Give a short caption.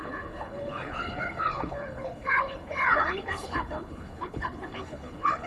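Crowd of people talking at once.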